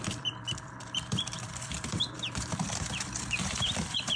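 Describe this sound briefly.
Newly hatched chicks peeping, many short high peeps in quick runs, with scattered light taps and a faint steady low hum beneath.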